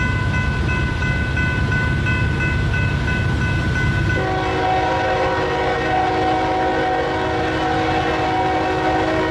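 A diesel freight locomotive's multi-chime air horn sounds one long blast, starting about four seconds in and lasting about five seconds, over a steady low rumble from the train. A steady high tone runs through the first half.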